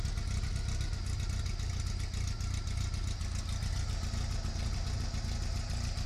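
1776 cc air-cooled VW flat-four built with Gene Berg parts, running and rumbling steadily at an even speed with no revving.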